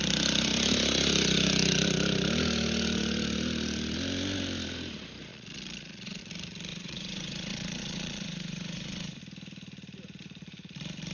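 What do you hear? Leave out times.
Riding mower powered by a 109 cc single-cylinder dirt bike engine driving past.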